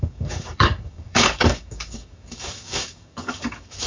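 Stiff cookie dough being mixed in a stainless steel bowl: a utensil scraping and clinking against the metal in irregular strokes.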